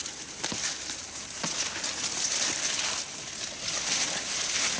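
Dry leaves and plant stems rustling and crackling as garden plants are pulled up by their roots from the soil, with a few sharp snaps.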